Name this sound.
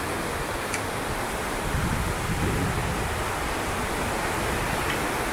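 ambient noise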